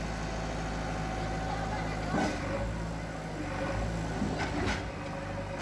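JCB 3DX backhoe loader's diesel engine running steadily while working. Sharp crashes of brick masonry break over it: the loudest about two and a half seconds in, and two more near the end.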